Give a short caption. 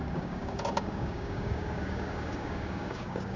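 Jeep engine running steadily at low crawling speed, a low even hum.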